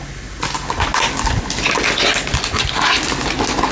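A picture book's paper page being turned by hand, rustling and crinkling. It starts about half a second in and goes on with small clicks for about three seconds.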